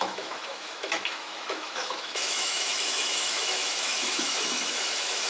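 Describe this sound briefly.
Outdoor cooking sounds.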